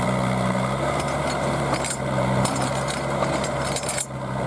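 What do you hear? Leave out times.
Small auger drill rig's engine running under load as the auger bores into the ground, with a steady grinding.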